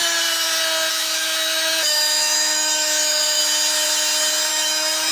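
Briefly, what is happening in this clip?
Small electric power tool motor running steadily at high speed.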